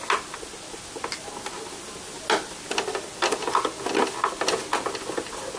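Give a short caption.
Screwdriver backing screws out of the plastic back cover of an HP Envy 23 all-in-one PC: light, irregular clicks and ticks of the tool and screws, with brief handling rustle.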